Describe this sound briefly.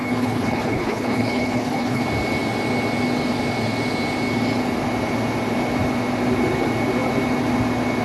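Electric regional trains standing at a platform, their onboard equipment running.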